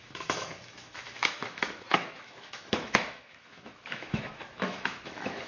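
Scissors cutting through packing tape on a cardboard box, then the tape tearing and the cardboard flaps being pulled open, in an uneven run of sharp crackles and snaps.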